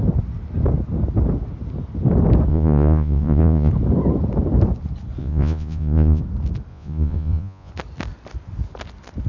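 Wind and handling noise rumbling on a phone's microphone in uneven gusts as the phone is moved about in the hand, with a few sharp clicks near the end.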